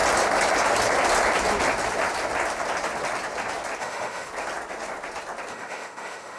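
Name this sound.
applause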